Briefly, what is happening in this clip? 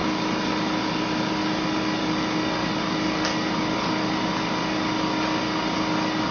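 Vacuum sealer's pump running steadily as it draws the air out of a bag of mashed-potato mix: an even motor hum with a few steady tones, unchanging throughout.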